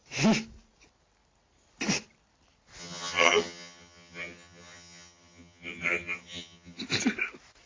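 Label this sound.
dog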